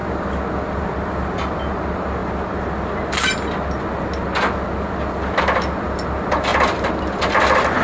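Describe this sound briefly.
A mobile crane's diesel engine runs steadily, with a few sharp metal clanks.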